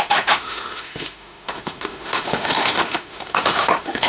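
Clear plastic security clamshell packaging crackling and clicking in irregular bursts as it is handled and pulled apart to free a small cardboard box, with a short pause partway through.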